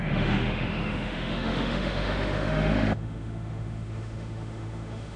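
Cargo barge's diesel engine running hard as the barge passes through the open sluice gate, over a loud rushing noise of turbulent water. About three seconds in the sound cuts off abruptly to a quieter, steady engine drone.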